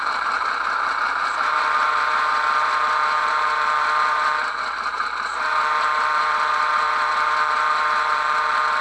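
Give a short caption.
QSI sound decoder in an HO-scale model diesel locomotive playing ALCO 244 prime mover sounds through its small speaker.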